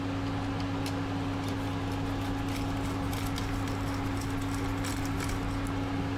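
Scattered faint clicks and taps of small screws and 3D-printed plastic parts being handled and fitted, over a steady low hum.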